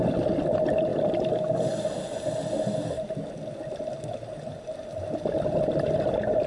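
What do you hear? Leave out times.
Scuba diver breathing through a regulator underwater.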